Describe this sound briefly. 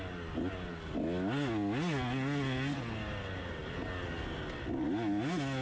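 Dirt bike engine revving hard on a motocross lap, its pitch climbing and dropping again and again as the throttle is opened and rolled off through the gears.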